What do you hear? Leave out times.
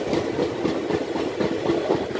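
Train ride heard from on board an LHB passenger coach: steady wheel-on-rail rumble with fast clickety-clack as the train picks up speed out of a station.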